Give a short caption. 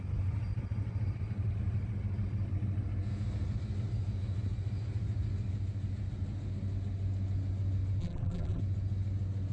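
Engine of a lifted 1990 Chevrolet Suburban idling steadily: a low, even engine note that holds without revving.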